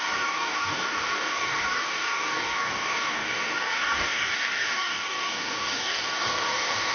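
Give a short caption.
Electric motors of a robot's ball singulator spinning its roller wheels, a steady whine with a hiss over it.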